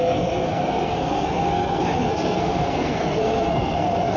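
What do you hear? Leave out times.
Three-car Kaohsiung MRT metro train heard from inside a car as it accelerates: a motor whine rises slowly in pitch while the running noise grows steadily louder.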